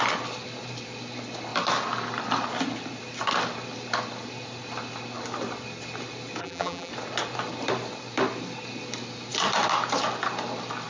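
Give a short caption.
Irregular clinks, taps and knocks of a small plastic ball and kittens' paws against a clear glass fishbowl.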